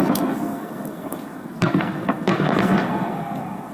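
Aerial fireworks bursting in the distance: a run of bangs and pops, with a strong report a little under two seconds in and several more quickly after.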